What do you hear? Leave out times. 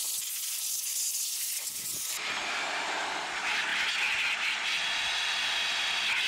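Vacuum cleaner run as a blower, a loud hiss of air jetting through a narrow nozzle made from a cream bottle into an open PC case to blow out dust. The hiss changes as the jet is moved.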